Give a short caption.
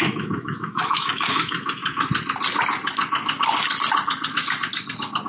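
Hands squelching and splashing in shallow muddy water.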